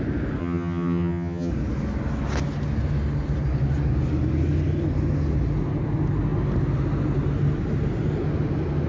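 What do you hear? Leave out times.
Automatic car wash at work, heard from inside a car: large rotating cloth brushes swishing against the car body and windscreen amid water spray, over a steady machinery hum.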